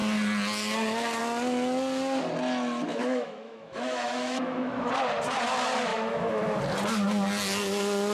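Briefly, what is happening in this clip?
Renault Mégane Trophy's naturally aspirated 3.5-litre Nissan VQ35 V6 racing engine at high revs. Its note rises and falls as the car accelerates and slows through bends, in several passes with abrupt breaks between them.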